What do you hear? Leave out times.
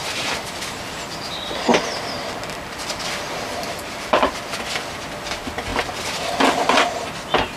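Clinks and knocks of a steel lathe chuck and its threaded studs being handled and set down on a rubber tray.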